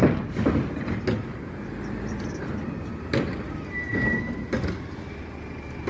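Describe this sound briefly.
Automated side-loader garbage truck running down the street.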